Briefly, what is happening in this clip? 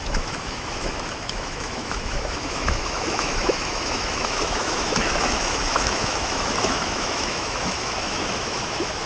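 Creek water rushing over shallow shale ledges and riffles: a steady, even wash.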